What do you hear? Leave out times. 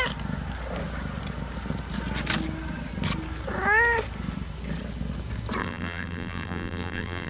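Three-week-old Ragdoll kittens mewing.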